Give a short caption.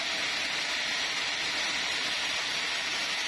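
Vertical band sawmill running steadily as its blade cuts lengthwise through a teak log on the rail carriage.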